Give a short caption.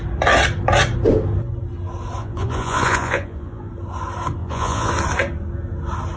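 A knife scraping and slicing through raw carrots on a wooden cutting board, in irregular strokes.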